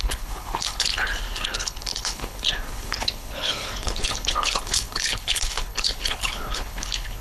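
Cooked crayfish shells cracked and peeled by hand, giving many irregular sharp cracks and crunches, along with biting and chewing.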